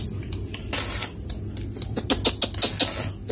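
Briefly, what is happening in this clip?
Plastic baby bottle of milk being rolled and shaken between a person's palms: quick runs of clicks and taps and short bursts of rubbing hiss.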